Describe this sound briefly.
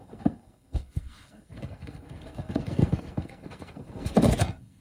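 Hands handling a cardboard product box: a few light taps and knocks.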